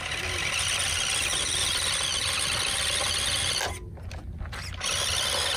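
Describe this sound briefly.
Small electric motors and gearboxes of two RC trucks whining at full throttle as they pull against each other on a tow line.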